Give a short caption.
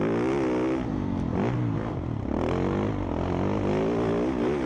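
Several motocross bikes racing together, their engines revving hard and falling back as they accelerate, shift and pass. Engine notes overlap and rise and fall in pitch over and over without a break.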